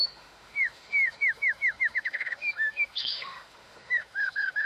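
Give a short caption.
Female white-rumped shama (murai batu) calling: bursts of rapid repeated chattering notes and single sharp whistled sweeps, separated by short pauses.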